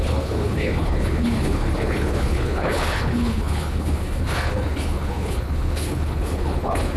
清水祖師廟 Zushi Temple, Sanxia Dist. - Walking in the temple
Walking through the different floors of the temple
Binaural recordings
Sony PCM D50 + Soundman OKM II
Sanxia District, New Taipei City, Taiwan, 8 July 2012, ~07:00